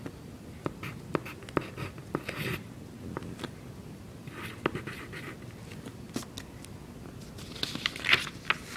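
Pencil writing on graph paper, faint scratching strokes as the answer is written out; louder paper rustling near the end as the sheet is handled.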